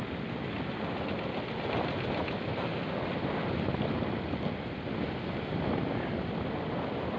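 Wind rushing steadily over the microphone of a moving motorcycle, with the motorcycle's running and road noise mixed in.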